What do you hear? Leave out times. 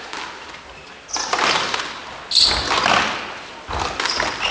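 Squash rally: the ball is struck by rackets and smacks off the walls in a run of sharp hits, irregularly spaced, with a couple of short shoe squeaks on the wooden court floor.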